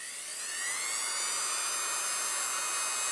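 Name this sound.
sewing machine motor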